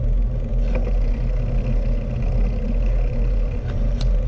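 Wind rumbling on the bare, unhoused microphone of a GoPro Hero 5 on a moving bicycle, with tyre noise on wet asphalt. A couple of sharp clicks come about a second in and near the end.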